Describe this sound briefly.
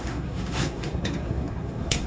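Red snap-off utility knife cutting the toe-cap stitching of an old CCM Tacks 352 hockey skate: a few irregular, sharp clicks as the blade cuts through stitches.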